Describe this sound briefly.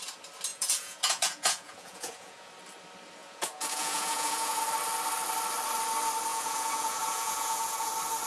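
A few short clicks and knocks as the steel steam-pipe bends are handled and set in place.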